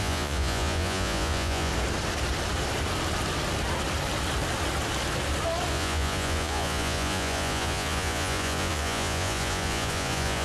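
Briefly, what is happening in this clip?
Pool fountain running: water cascading into the pool makes a steady, rain-like hiss over a low rumble.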